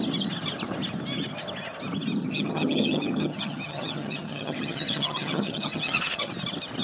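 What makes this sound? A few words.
birds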